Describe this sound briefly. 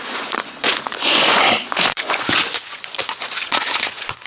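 Tomahawk chopping small pieces of kindling.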